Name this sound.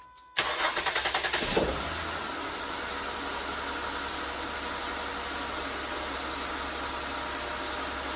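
car engine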